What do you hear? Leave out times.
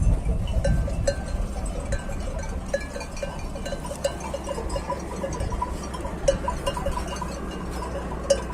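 Bells on a grazing flock of sheep, many small clinks and tinkles overlapping without pause.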